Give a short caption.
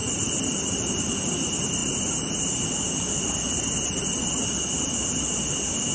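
Insect chorus of crickets and cicadas: a steady, shrill trill at two pitches over a low rumble.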